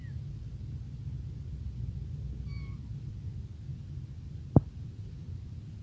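Tiny kitten giving two short, faint, high-pitched mews, the first falling slightly in pitch, over a low steady background rumble. A single sharp click cuts in near the end.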